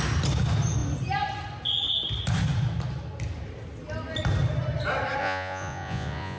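Volleyball being played in a gym: sharp slaps of hands and arms on the ball every second or two through a rally, ringing in the hall, with players' voices calling between the hits.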